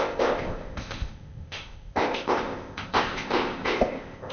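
Irregular knocking and tapping from construction work inside the unfinished building, a run of sharp knocks with one louder crack about four seconds in.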